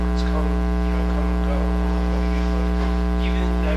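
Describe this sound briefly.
Steady electrical mains hum with a stack of overtones, the loudest thing throughout.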